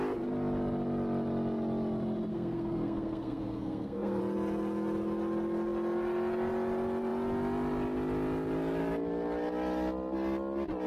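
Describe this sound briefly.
Aprilia Tuono V4 1000's V4 engine through an Arrow GP race exhaust, riding: the note climbs under acceleration and drops abruptly at several upshifts.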